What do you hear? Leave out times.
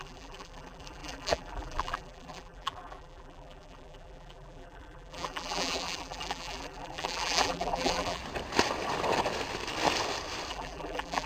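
Footsteps crunching and rustling through dry leaves, twigs and overgrown brush.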